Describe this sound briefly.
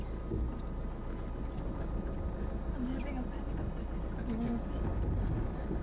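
Cab noise from a van grinding slowly up a steep, rough dirt track: steady engine rumble, with frequent knocks and rattles as it goes over the bumpy ground.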